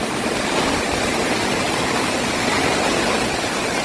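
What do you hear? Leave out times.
A river in flood, swollen by heavy rain and running muddy through a rocky gorge, rushing in a steady loud noise of churning water.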